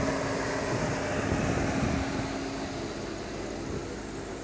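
Steady mechanical hum with one constant low tone over a wash of background noise. An uneven low rumble, like wind or handling noise on the microphone, fades out about two seconds in.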